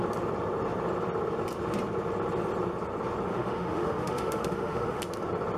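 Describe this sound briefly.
Coconut shell-removing machine running steadily, its single-blade cutter gouging the shell off a coconut pressed into its slot, with scattered sharp clicks and knocks from the shell.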